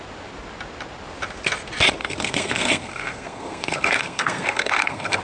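Footsteps crunching and scraping over debris and litter on a floor: a sharp click and a short crunch about two seconds in, then a quick run of clicks and scrapes near the end.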